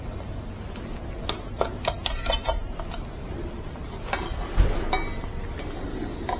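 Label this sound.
metal parts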